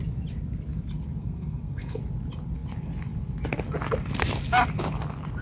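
Scattered light clicks and taps from poultry on gravel over a low steady rumble. About four seconds in comes one short warbling bird call, the loudest sound.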